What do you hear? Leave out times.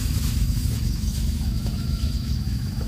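Rustling and a few scattered sharp clicks of a person moving among trellised garden vines and standing up, with a thin steady high tone and a low rumble in the background.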